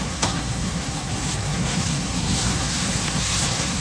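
Shredded cabbage, carrot and capsicum sizzling in a wok over a steady low rumble, with two short spatula knocks against the wok near the start.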